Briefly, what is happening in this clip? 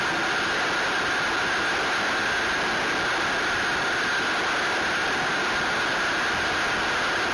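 Kerosene-fuelled turbine of a Viper RC jet heard from the onboard camera in flight: a steady high whine over a loud, unchanging rush of noise.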